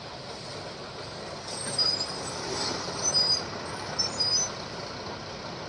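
Heavy quarry machinery running steadily, with a cluster of short high-pitched squeals from about two seconds in to past four and a half seconds.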